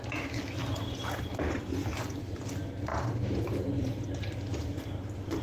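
A spoon knocking and scraping against a cooking pot a few times as chicken, potatoes and masala are stirred while they fry, over a faint low hum.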